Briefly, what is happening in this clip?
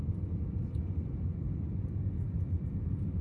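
Steady cabin noise inside an Airbus A319 on approach with flaps extended: a deep rumble of airflow and the jet engines, with a few faint steady whining tones above it.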